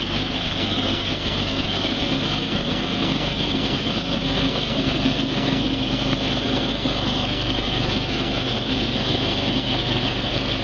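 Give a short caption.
Coffee huller for dry beans running steadily under load, driven by a small engine, as dried coffee beans are fed through it and stripped of their parchment skins: a continuous mechanical rush over the low drone of the engine.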